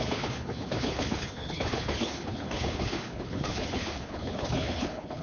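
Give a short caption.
Freight train of tank wagons rolling past.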